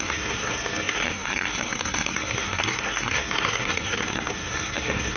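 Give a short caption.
Steady rain falling on a wet path and grass, an even hiss thick with the patter of individual drops.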